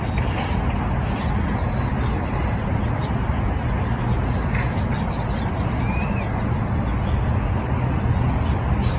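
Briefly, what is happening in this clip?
Birds chirping faintly and off and on over a steady low rumble.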